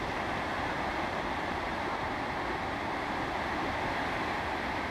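Whitewater rapids rushing steadily and loudly, an even unbroken rush of water.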